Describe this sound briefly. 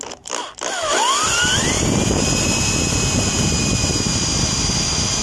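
Power drill driving a long screw into a Maytag washer's transmission brake housing, pulling the spring-loaded brake closed. A few handling clicks.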